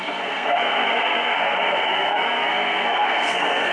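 JRC NRD-545 shortwave receiver playing a weak AM broadcast through its speaker: a faint voice under steady hiss and static, with the treble cut off so it sounds narrow and muffled. The RF gain has just been backed off to stop the AGC pumping caused by the signal's fading.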